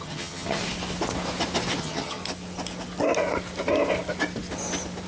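A dog gives two short barks, about three seconds in and again a second later, demanding a treat held up out of reach.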